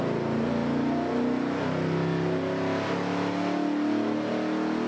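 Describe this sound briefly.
Ford 347 stroker small-block V8 running on an engine dyno: it idles.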